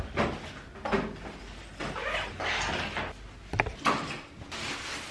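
A run of short rustles and knocks from handling and movement, with a sharp click near the middle, as of a door or of gear being handled.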